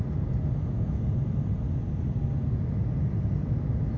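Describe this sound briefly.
Steady low rumble of an Airbus A350-900's Rolls-Royce Trent XWB jet engines and airflow, heard inside the cabin at a window seat beside the engine during the climb after takeoff.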